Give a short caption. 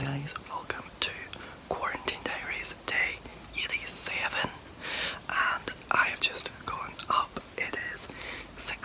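A man whispering quietly throughout, keeping his voice down so as not to wake a sleeping household.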